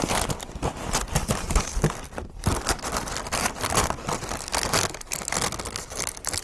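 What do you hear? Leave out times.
Cereal box's inner bag crinkling and crackling as it is handled and torn open.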